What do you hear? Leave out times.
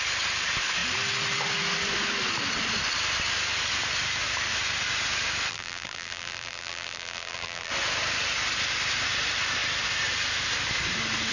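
Battery-powered toy train running on plastic track: a steady, even whirring noise.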